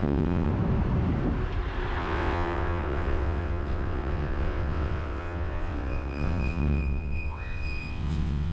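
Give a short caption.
Wind rushing over the microphone on a moving e-bike, with a steady motor whine that sinks slightly and fades.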